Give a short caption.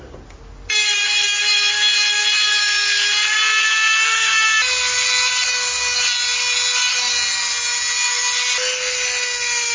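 Handheld rotary tool with an abrasive grinding stone grinding rust off a steel axe head.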